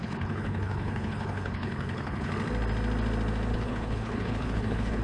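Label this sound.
telehandler engine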